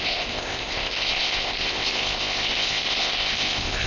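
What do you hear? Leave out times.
Hybrid bicycle's 700x32c tyres rolling over a gravel-and-grit path: a steady crunching hiss with many small crackles and clicks from the stones.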